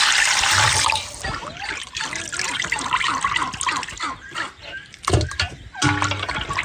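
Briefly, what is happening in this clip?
Chickens clucking and calling among scattered knocks and clicks.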